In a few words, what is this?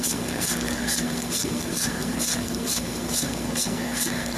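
marker pen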